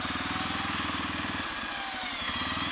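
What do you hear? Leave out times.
Quad bike (ATV) engine revving up and down over and over as it labours up a steep dirt bank.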